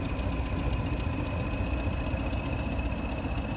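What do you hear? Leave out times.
Two Class 20 diesel locomotives, each with an English Electric eight-cylinder turbocharged engine, rumbling past slowly with a high, steady turbocharger whistle over the engine note.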